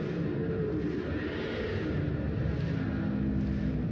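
Heavily distorted electric guitar playing loud held notes that slide in pitch, in a live rock concert audience recording with a hiss and crowd haze behind it.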